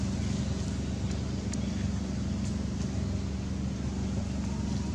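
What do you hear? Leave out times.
An engine running steadily: a constant low hum that neither rises nor falls, with a few faint clicks over it.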